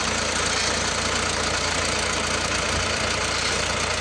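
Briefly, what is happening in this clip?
Diesel farm tractor engine running steadily at low field speed while it pulls a sugarcane planter, with a few short higher-pitched bursts over the engine noise.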